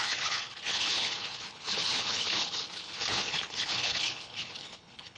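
Rustling and handling noise close to the microphone, coming in uneven surges, with one sharp click about three seconds in.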